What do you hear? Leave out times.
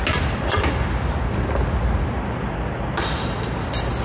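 TIG welder tacking steel bails onto a helmet shell: a steady low hum with about a dozen sharp clicks and snaps scattered through it, and a few short crackling bursts as tacks are laid.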